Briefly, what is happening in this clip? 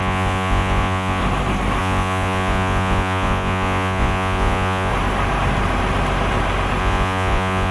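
A large vehicle engine idling steadily, a constant hum under a dense hiss.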